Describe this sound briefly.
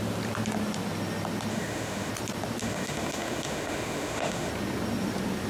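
Keys of a Texas Instruments TI-85 calculator being pressed: scattered sharp clicks, some in quick runs.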